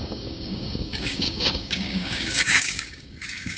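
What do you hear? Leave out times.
Hard plastic Buster Cube food-dispensing toy being nosed and tumbled on carpet by a puppy, with dry kibble rattling inside it and scattered knocks.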